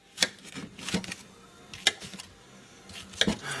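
Serrated kitchen knife slicing an apple in half on a countertop, with several sharp knocks of the blade and fruit on the surface.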